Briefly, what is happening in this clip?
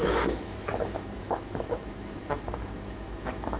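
A person eating a grilled ham-and-cheese sandwich.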